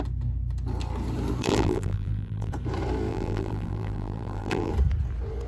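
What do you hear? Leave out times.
VHS cassette going into a Sharp VC-H986U VCR: a few handling clicks, a loud clunk as the cassette carriage takes the tape in.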